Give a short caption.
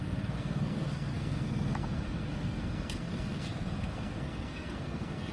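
Steady low rumble of a small engine idling close by, over the sizzle of bakwan fritters frying in a wok of hot oil.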